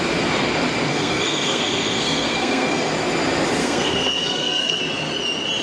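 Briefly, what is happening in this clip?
Moscow metro 81-760A/761A "Oka" train running into the station and braking to a stop.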